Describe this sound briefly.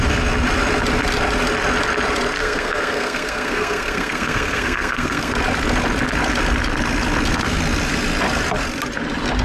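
Wind buffeting the camera and dirt-trail tyre noise from an electric mountain bike riding along, with scattered small rattles and crunches.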